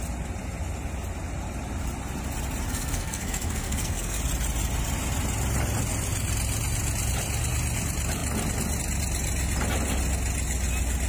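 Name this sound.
excavator engine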